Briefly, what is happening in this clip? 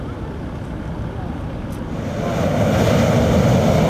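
Hot-air balloon propane burners firing with a steady roar.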